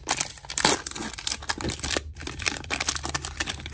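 Foil wrapper of a Pokémon trading card booster pack being torn open and crinkled by hand: a dense run of sharp crackles and rustles, busiest in the first second and thinning out near the end.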